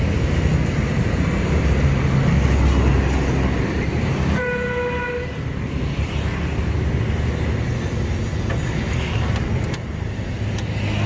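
Steady low rumble of engine and street traffic, with a vehicle horn sounding once for nearly a second about four and a half seconds in.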